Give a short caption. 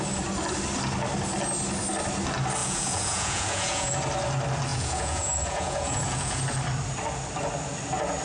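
The Mirage volcano attraction erupting: a loud, continuous low rumble with the hissing whoosh of gas flame jets and water plumes.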